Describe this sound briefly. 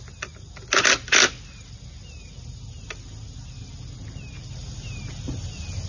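DeWalt cordless drill pre-drilling pilot holes into wood.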